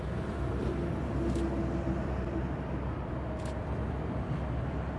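Canadian Pacific diesel-electric locomotives, CP 7016 leading, running under power as they pull a freight train slowly past: a steady low engine rumble with a faint steady tone, and a couple of faint clicks.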